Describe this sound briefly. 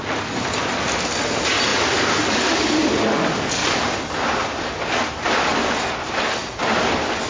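A large tarp curtain being pulled and shifted by hand.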